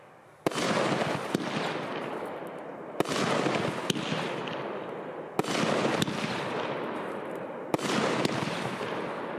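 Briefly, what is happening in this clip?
Piromax PXB2203 'Fireball' 30 mm consumer firework battery (cake) firing its shots in sequence.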